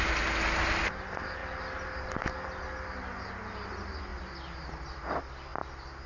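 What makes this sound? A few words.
train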